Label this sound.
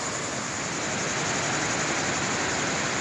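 waterfall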